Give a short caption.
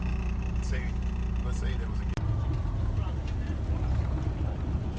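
Steady low engine and road drone of a coach bus heard from inside the cabin.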